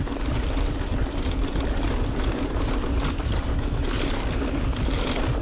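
Mountain bike rolling fast down a dirt forest trail: tyres crunching over soil, leaves and roots, the bike rattling with frequent small knocks, under a constant low rumble of wind buffeting the action camera.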